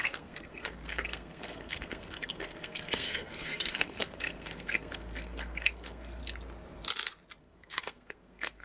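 Crunching bites and chewing of a raw green chili pepper close to the microphone, a dense run of crisp crackles. It turns clearly quieter about seven seconds in.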